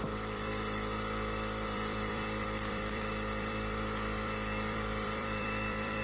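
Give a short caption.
A motor drones steadily throughout.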